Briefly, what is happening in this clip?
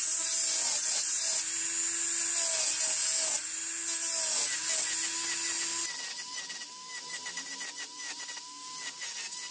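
Rotary tool with a sanding band grinding a small silver knife fitting: a high motor whine that keeps dipping in pitch as the band bears on the metal, over a hiss of abrasion.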